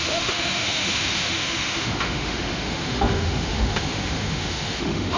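Oxy-fuel cutting torches hissing steadily as they cut through thick steel plate, with a few metallic clanks and a knock a little past halfway.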